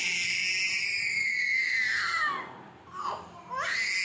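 A young child crying and screaming in long, high-pitched wails: one wail that rises sharply, holds and then falls away, a short cry a little past the middle, and a second long wail starting near the end.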